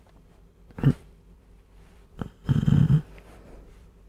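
A man snoring in his sleep, close to the microphone: a short snort about a second in, then a longer snore near the end.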